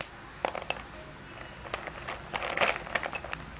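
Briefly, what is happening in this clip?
Sticks of white chalk clicking and clattering against one another as a hand stirs and rummages through a bowlful of them.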